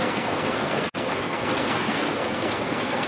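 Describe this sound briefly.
Cut-flower stem conveyor machine running steadily, with a continuous mechanical clatter of many small clicks and rattles.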